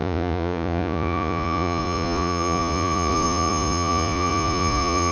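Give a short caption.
Nankai 30000 series electric express train approaching slowly on curved track, its wheels squealing in a steady high multi-toned whine over the running rumble for much of the time.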